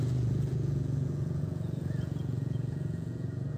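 Outboard motor of a small passenger speedboat running at cruising speed, a steady drone.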